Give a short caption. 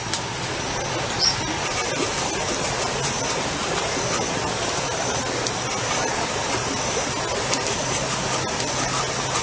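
Forest ambience: a steady, high-pitched insect drone over an even hiss.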